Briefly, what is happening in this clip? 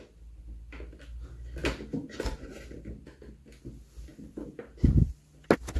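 Plastic clicks, creaks and scrapes as a car instrument cluster's rigid plastic housing is pried apart, with screwdriver bits wedged under its retaining tabs. The clicks come irregularly.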